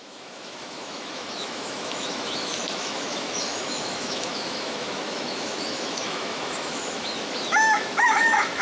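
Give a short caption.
Outdoor ambience fading in.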